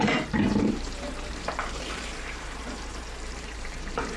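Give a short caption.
Pan of mixed-vegetable curry sizzling as a spoon stirs through the vegetables, scraping against the pan.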